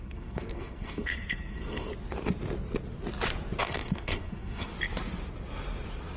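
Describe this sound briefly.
Off-cut strips of tight-backed Shaw non-ravel commercial carpet being pulled out of a freshly double-cut seam: scattered crackles and scrapes with a handful of sharp clicks.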